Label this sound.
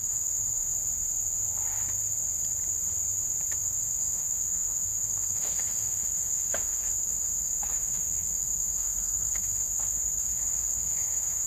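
insects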